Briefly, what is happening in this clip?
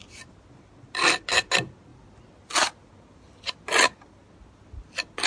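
Steel trowel scraping mortar off a hawk and working it into the brick joints.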